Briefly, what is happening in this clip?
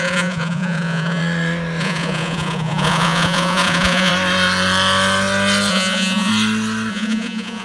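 Hill-climb race car's engine running hard.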